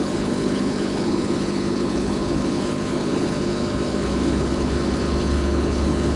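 Steady hum and hiss of aquarium equipment, with a deeper low rumble joining about two seconds in and dropping away near the end.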